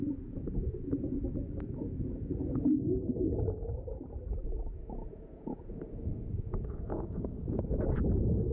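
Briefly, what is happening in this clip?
Underwater sound of a scuba diver breathing through a regulator.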